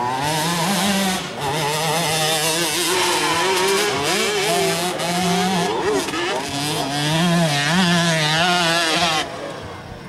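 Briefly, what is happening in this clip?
Motocross bike engine revving hard and easing off over and over, its pitch rising and falling as the rider works the throttle through a corner and up a climb.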